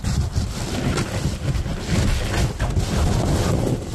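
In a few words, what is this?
foil insulation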